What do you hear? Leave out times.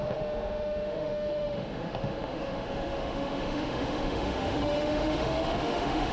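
Steady rush of airflow inside the cockpit of an LS-4a glider in flight, with a thin tone that wanders slowly up and down in pitch.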